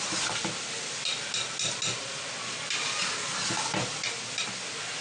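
Chopped pumpkin and chicken pieces sizzling as they are stirred and fried in masala in a pressure cooker pot, with a spoon scraping and knocking against the pot about a dozen times at an uneven pace, loudest about four seconds in.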